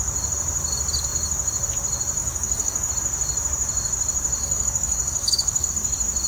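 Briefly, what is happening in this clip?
Insects trilling in a steady, high-pitched chorus.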